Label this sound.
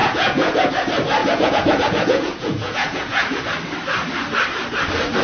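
scrubbing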